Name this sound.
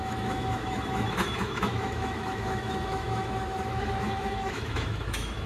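machinery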